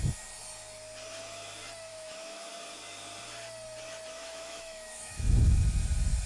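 CAFELE cordless handheld car vacuum running on its high setting: a steady, slightly wavering high motor whine over an airy hiss. The whine stops about four and a half seconds in, and a loud low rumble follows for about a second and a half.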